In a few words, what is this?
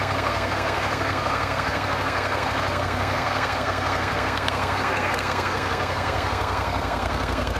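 motorcycle engine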